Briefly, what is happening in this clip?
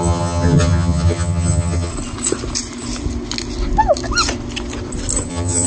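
Dull thumps from a handheld phone being carried while walking.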